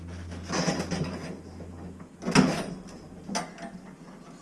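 Gloved hands handling and marking the copper water pipes above a water heater: a scraping rustle about half a second in, a sharp clunk of the pipework near the middle, the loudest sound, and a shorter knock just after.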